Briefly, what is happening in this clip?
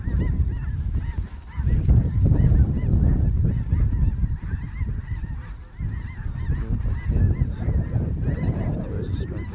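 Continuous clamour of a large flock of snow geese calling overhead, many overlapping honks, over a low rumbling noise.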